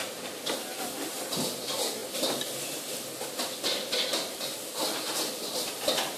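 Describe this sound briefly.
Steady hiss of kitchen background noise with frequent light clicks and clatter of utensils, such as a knife scraping and tapping a steel bowl of filling.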